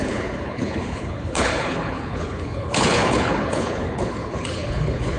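Badminton rackets striking a shuttlecock in a doubles rally: a sharp hit about a second in and a louder one about two and a half seconds in, each echoing briefly in the hall, with a few lighter clicks between.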